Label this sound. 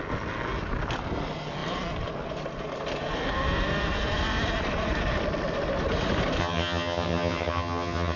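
electric dirt bike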